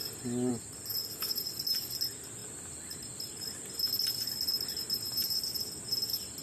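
Insects in the swamp forest keep up a steady high-pitched buzzing chorus, while a few small clicks and clinks come from a fish being handled at a mesh keep net.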